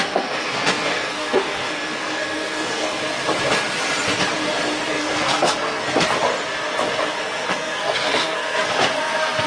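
Indian Railways express coaches rolling past on the adjacent track: a steady rumble of wheels on rail with irregular sharp clacks as the bogies cross rail joints, and a thin steady whine running under it.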